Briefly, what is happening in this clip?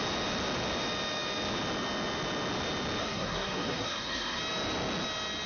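Electric motor and propeller of a Go Discover RC foam plane fitted with an upsized motor and ESC, heard from its onboard camera in flight: a steady high whine over loud wind rush on the microphone.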